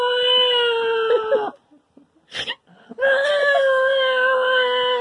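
A toddler vocalizing two long, steady, held 'aaah' notes, the first stopping about one and a half seconds in and the second starting about a second and a half later.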